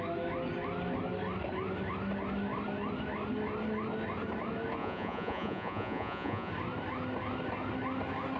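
BEML 12-coach electric multiple unit local train running along the platform, its traction motors whining and slowly rising in pitch over the running noise of the wheels. A high, short chirp repeats about three to four times a second.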